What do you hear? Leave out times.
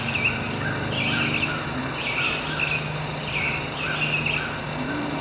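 Woodland songbirds chirping and singing, many short calls and trills overlapping throughout, over a low drone that comes and goes in the background.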